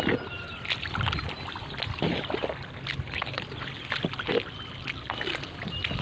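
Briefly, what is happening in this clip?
A person wading through deep pond water, with irregular sloshing and splashing at each step.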